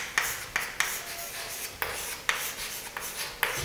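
Chalk writing on a chalkboard: a series of faint, short, irregular taps and scratches as the letters are written.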